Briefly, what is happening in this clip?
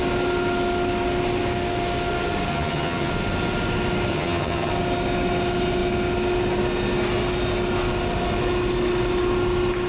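Sumitomo injection molding machine running.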